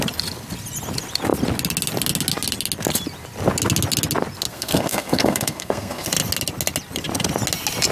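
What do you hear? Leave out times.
Hand work on a plywood box: irregular short scraping bursts, clicks and a few sharp knocks of a hand tool against the wood.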